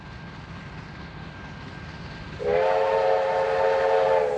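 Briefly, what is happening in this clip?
A steam train approaches with a slowly building rumble.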